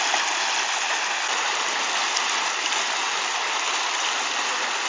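River water rushing over rocks: a steady, even rush of flowing water with no breaks.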